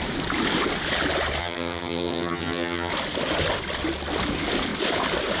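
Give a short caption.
Water gurgling and splashing along the hull of a sailboat under way, a dense rush full of small crackles and splashes.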